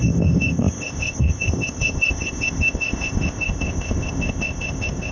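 Electric unicycle (KingSong KS-14) warning beeper beeping rapidly and steadily, about five short high beeps a second, while being ridden. The riders take all this beeping for a sign that something is not right with the wheel. Wind rumbles on the microphone underneath.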